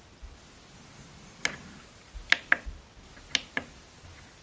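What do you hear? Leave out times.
About ten short, soft clicks of the Yamaha PSR-S670 keyboard's panel buttons being pressed, scattered and unevenly spaced, as the USB audio player's volume is stepped down.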